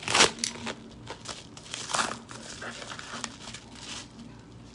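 Yellow padded paper mailer crinkling and tearing as it is cut open with a knife, in a row of short rustling bursts, the loudest about half a second in.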